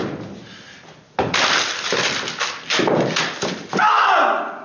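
Crashes and bangs of things being hurled about and furniture knocked over on a stage floor, in three sudden bursts about a second and a half, three and four seconds in.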